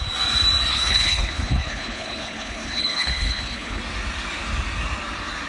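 Steel wheels of railway passenger coaches rolling slowly on the track, a low rumble with faint, thin wheel squeals that come and go.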